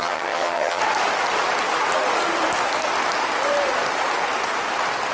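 A church congregation applauding steadily, with a few voices calling out over the clapping.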